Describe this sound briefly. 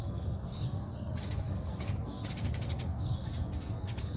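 Outdoor ambience: a steady low rumble with small birds chirping on and off.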